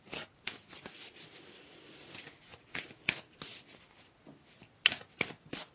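A deck of oracle cards being shuffled by hand: quick, irregular clicks and slaps of card against card.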